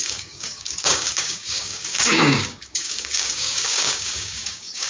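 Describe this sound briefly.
Box cutter slicing through the brown paper and packing tape of a long parcel, and the wrapping being torn and peeled back.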